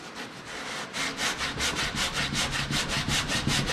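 Hand sanding block rubbed back and forth over a small wooden window piece, squaring it up. Quick, even strokes, several a second, begin about a second in.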